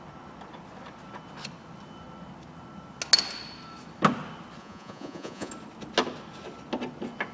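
Metal tools and fasteners clinking and knocking inside a car door as a nut and socket go onto a door handle's mounting stud. There is a sharp ringing clink about three seconds in, a knock a second later, then a run of lighter, irregular clicks.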